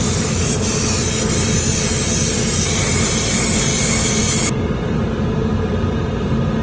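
Airbrush spraying silver lacquer onto a plastic model car body, a steady hiss that stops abruptly about four and a half seconds in. A steady low hum runs underneath throughout.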